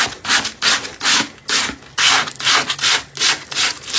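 A plastic credit card scraping dried kosher salt crystals off watercolour paper in quick repeated strokes, about two or three a second.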